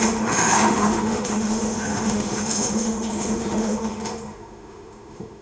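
Kitchen tap running into the sink while used utensils and dishes are rinsed, with light clinks of the items against each other; the water stops about four seconds in.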